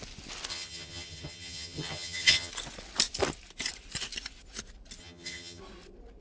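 Handling noise from a phone being pushed through plant leaves: irregular rustles and sharp clicks, the loudest click about two and a half seconds in, then quieter after about five seconds.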